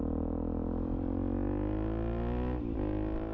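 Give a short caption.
Suzuki DRZ400SM's single-cylinder four-stroke engine accelerating under way. Its pitch rises steadily.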